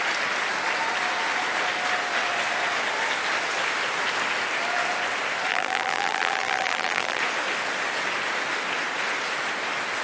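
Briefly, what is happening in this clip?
Heavy rain drumming on the theater roof, with faint held string-quartet notes beneath it.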